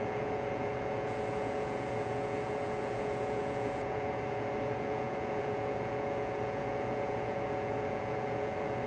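A steady droning hum of several held tones over a constant hiss of static: an analog-horror ambient sound bed.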